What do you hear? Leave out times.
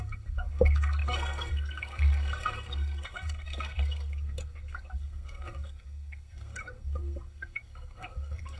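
Water running and splashing, with a steady low hum and a fluctuating rumble underneath.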